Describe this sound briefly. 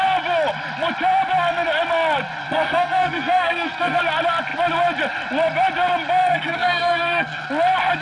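Voices celebrating a goal with long, high-pitched held cries that slide downward at their ends. Several voices overlap over continuous stadium crowd noise.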